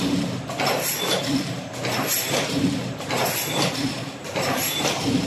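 Reverse-twist hexagonal wire mesh netting machine running, a rhythmic metal clatter that swells and eases in a cycle of a little over a second.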